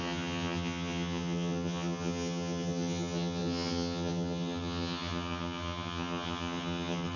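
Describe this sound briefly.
Wind rushing over the microphone, mixed with road noise from a car driving at speed.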